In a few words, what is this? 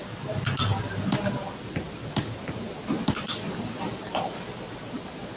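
clicking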